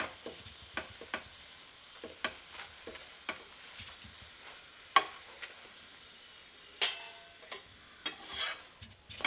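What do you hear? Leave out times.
Oiled paratha frying on a flat nonstick tawa, sizzling quietly, with scattered short scrapes and taps of a metal spatula against the pan.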